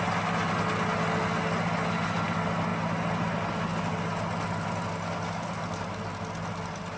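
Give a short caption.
Deutz-Fahr farm tractors' diesel engines running under load, with the sound changing abruptly a few times.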